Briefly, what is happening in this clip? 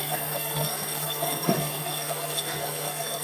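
Lathe running steadily with a semi-truck flywheel spinning in it while sandpaper is held against the turning face: a steady machine hum over a high hiss.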